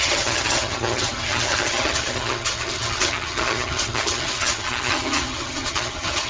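A cloth or scourer rubbing in strokes across a hard kitchen surface, with a bird calling in the background and a brief held call near the end.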